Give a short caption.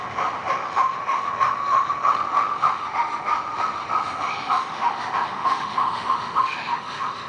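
Model trains running on a model railway: a steady whine from the small electric motors and gearing, with a fast, even clicking from wheels running over the track.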